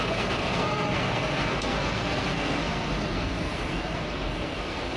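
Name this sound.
freight train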